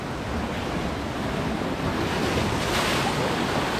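Sea surf washing and foaming over and between shoreline boulders, with wind buffeting the microphone. A wave surges in more loudly about three seconds in.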